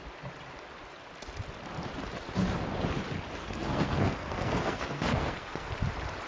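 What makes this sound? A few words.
footsteps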